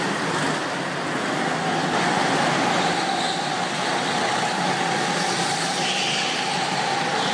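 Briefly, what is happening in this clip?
Several go-karts running together in an indoor hall.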